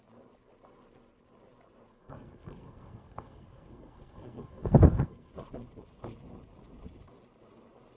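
Car driving with a low steady road rumble; from about one and a half seconds in, gusts of wind buffet the microphone at the side window, the strongest blast about four and a half seconds in, and the buffeting cuts off suddenly near the end.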